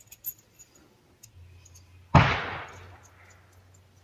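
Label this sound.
metal clank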